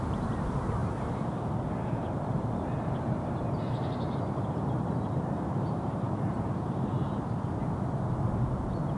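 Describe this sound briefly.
Steady low outdoor rumble with faint, scattered short chirps of Eurasian tree sparrows, the chirps thinning out in the later part.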